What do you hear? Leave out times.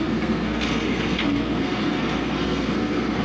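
Excavator engine and hydraulics running steadily, heard from inside the operator's cab, with repeated short bursts of scraping and cracking as the bucket digs through dirt and stones, several times.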